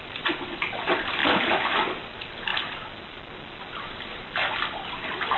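Dogs splashing in the water of a plastic kiddie pool, pawing and wading: irregular splashes and sloshing over a steady hiss.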